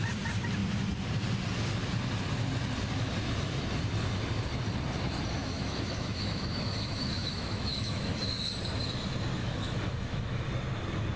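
Old passenger coaches and a boxcar rolling past close by on the rails: a steady rumble of wheels on track. For a few seconds in the middle a high wheel squeal rises over it.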